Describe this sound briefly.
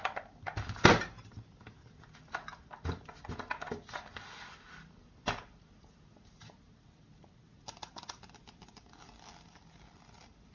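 Toy fruit and vegetable pieces, a wooden crate, a plastic woven basket and a wooden cutting board being handled on a tabletop: scattered clacks and knocks of plastic and wood set down and touching, with stretches of light scraping and rustling.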